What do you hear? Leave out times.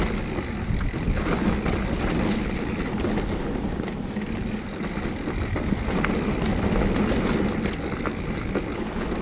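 A mountain bike being ridden along a forest trail: tyres rolling over dirt and stones, wind buffeting the microphone, and scattered rattles and clicks from the bike.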